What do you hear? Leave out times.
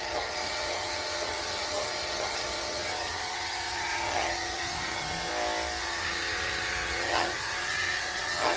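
Electric dog grooming clippers fitted with a #5 blade, running with a steady buzz as they clip a Yorkshire Terrier's body coat, with a few faint short clicks.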